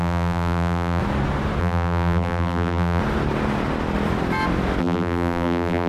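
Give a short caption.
Road traffic on a busy multi-lane city street: a steady rumble of cars and buses passing.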